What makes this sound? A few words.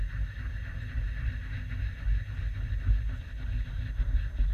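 lathe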